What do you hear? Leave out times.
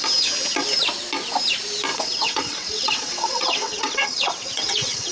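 Birds chirping in many short, high, falling chirps that repeat throughout. Sharp clinks of a knife stirring in a metal cooking pot are heard now and then.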